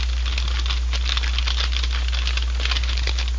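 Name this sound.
paper bag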